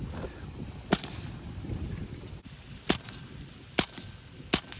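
Four sharp shots from a .22-calibre semi-automatic air rifle. The first comes about a second in, and the last three follow roughly a second apart, over a low rumble.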